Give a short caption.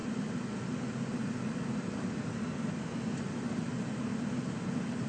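Cabin noise of an MD-83 at takeoff power, heard from a forward window seat: the rear-mounted Pratt & Whitney JT8D turbofans and the takeoff roll give a steady low rumble through the runway run and liftoff into the climb.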